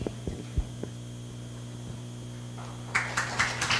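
Steady room hum with a few soft thumps, then from about three seconds in a quick run of footsteps as several people in hard-soled shoes walk across the floor, about five clicks a second.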